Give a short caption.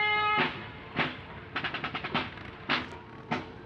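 Parade sounds: a marching drum beats steadily all through.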